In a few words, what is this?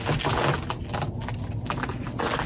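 handling noise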